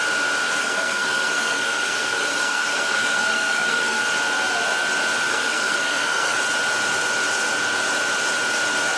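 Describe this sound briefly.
Large circular saw blade spinning freely on its arbor at supercritical speed, where it flutters: a steady whirring rush with a strong high whine held at one pitch.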